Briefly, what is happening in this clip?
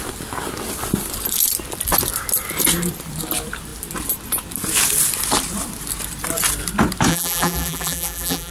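Footsteps of a person walking along a pavement, with a few low rumbling bursts along the way.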